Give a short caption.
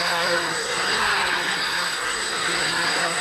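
RotorBits quadcopter's electric motors and propellers buzzing in flight, with a steady drone whose pitch wavers up and down as the motor speeds change.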